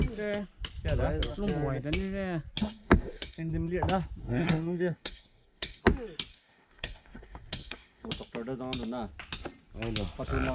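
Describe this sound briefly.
Repeated irregular sharp knocks, like blows of a tool, several in quick succession at times, with people talking.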